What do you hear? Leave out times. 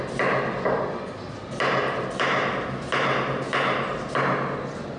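Chef's knife chopping vegetables on a wooden cutting board.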